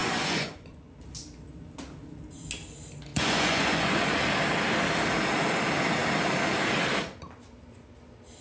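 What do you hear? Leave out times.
MAP-gas hand torch flame hissing in four bursts, heating a copper HVAC joint to melt soft silver solder into the fitting. Each new burst starts abruptly with a click, and each dies away quickly when the torch is shut off.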